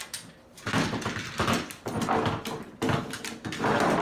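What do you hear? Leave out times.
K9 Connectables Kibble Connector, a plastic treat-dispensing puzzle toy, being nosed and pushed by a dog across a wooden floor: irregular knocks and clatters as it bumps and rolls, with short pauses between bouts.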